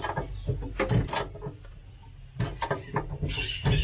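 Scattered small metal clicks and clinks of a wrench, nut and pedal linkage being handled while a suspended accelerator pedal's actuating shaft is fitted, with a quieter pause a little after the middle.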